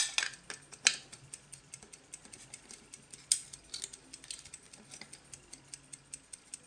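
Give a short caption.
Soviet naval ship clock movement with a platform escapement, ticking rapidly and evenly.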